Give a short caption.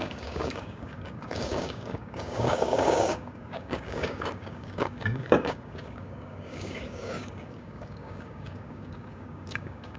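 People slurping cold soybean-broth noodles and chewing, with chopsticks clicking and scraping against stainless steel bowls.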